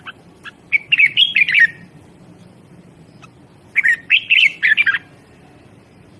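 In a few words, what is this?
bulbul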